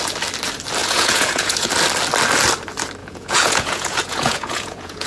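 Plastic mailer bag crinkling and crackling as hands work it open, in uneven spells with a short pause about halfway through.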